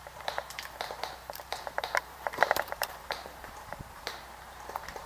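Dry twigs and leaves crackling and crunching as someone moves through dense brush, a run of short irregular snaps, densest in the middle.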